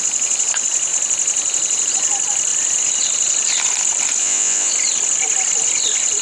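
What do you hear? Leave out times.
Steady, high-pitched insect chorus.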